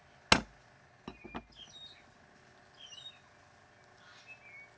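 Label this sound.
chopping board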